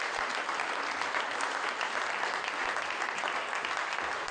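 Audience applause: many hands clapping at an even level throughout.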